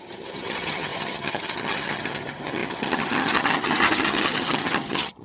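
Tyres of a 2019 Mercedes-Benz G-Class crunching and grinding over loose rocks at crawling speed, with a dense crackle of stones shifting under the wheel. It grows louder as the wheel passes close and cuts off suddenly about four and a half seconds in.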